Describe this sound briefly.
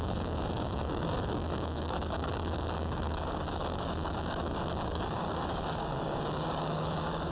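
Motor and propeller noise of a small radio-controlled aircraft, heard from its onboard camera: a loud, steady buzz whose pitch wavers.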